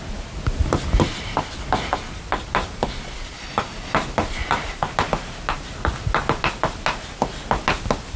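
Chalk writing on a blackboard: an irregular run of sharp clicks and taps, several a second, as each stroke strikes the board. The clicks start about half a second in.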